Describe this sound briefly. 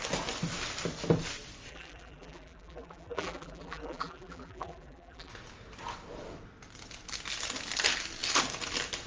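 Plastic wrapping crinkling and tearing as a trading-card hobby box is unwrapped and opened, with handling of the cardboard box.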